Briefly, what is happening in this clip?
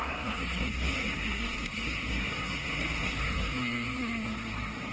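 Formula Renault 2.0 single-seater's 2.0-litre four-cylinder engine heard from the cockpit at speed, its pitch climbing in steps as it shifts up through the gears on the straights and falling as it slows into corners, several times over.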